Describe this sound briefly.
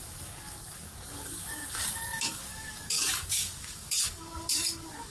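Spatula stirring and scraping bitter melon, kikiam and egg around a metal wok while the food sizzles.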